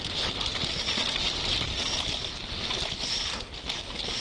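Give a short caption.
Downhill mountain bike running fast over a dirt and loose-rock trail: a steady hiss of tyres on the ground with frequent sharp rattles and knocks as the bike hits stones and bumps.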